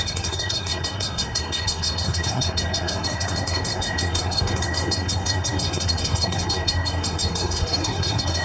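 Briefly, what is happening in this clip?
Railroad crossing bell ringing rapidly over the low rumble of approaching Union Pacific diesel freight locomotives.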